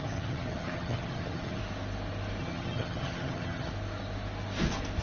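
Steady low hum of room noise with a faint constant tone over it, and a brief bump and rustle about four and a half seconds in.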